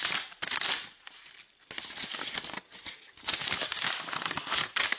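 Paper envelope rustling and crinkling in the hands as it is opened and handled, in several bursts of about a second each.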